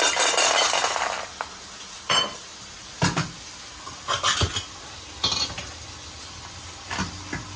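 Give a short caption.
Feeding-time sounds with a French bulldog.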